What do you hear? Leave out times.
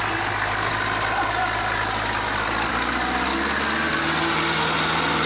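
Tractor engine running steadily at low revs.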